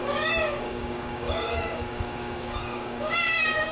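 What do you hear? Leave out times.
Cat meowing repeatedly.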